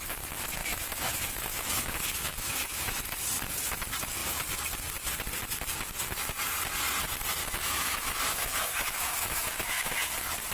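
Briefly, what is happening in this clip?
Pressure washer jet spraying water onto a drum-brake hub and wet concrete: a steady hiss of spray with dense crackling spatter.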